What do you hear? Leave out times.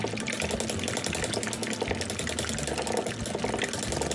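Chopsticks rapidly beating egg whites in a stainless steel bowl: a fast, even run of clicks as the tips strike the bottom of the bowl, breaking up the whites.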